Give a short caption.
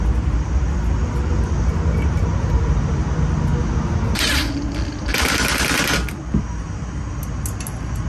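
Cordless impact driver on an extension, running down a side-cover bolt on a small single-cylinder engine block.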